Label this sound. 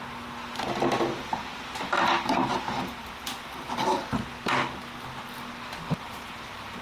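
hammer and chisel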